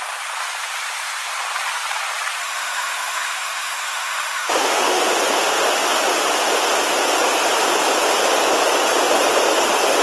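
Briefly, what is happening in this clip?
Mountain stream water rushing steadily through a rock gorge and over boulders.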